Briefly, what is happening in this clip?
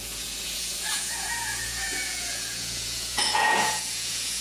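Marinated chicken breast strips sizzling in a hot stainless steel frying pan.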